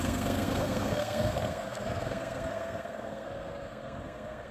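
Gas-powered 2003 Yamaha golf cart's small single-cylinder four-stroke engine running as the cart pulls away and drives off. Its steady drone grows fainter as it goes.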